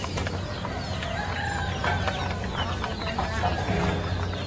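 Chickens clucking in short calls, with scattered light clicks.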